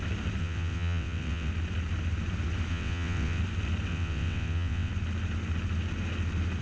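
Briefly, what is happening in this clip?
Helicopter in steady flight: its engine and rotors running at an even, loud drone, with a low hum beneath and a steady hiss above.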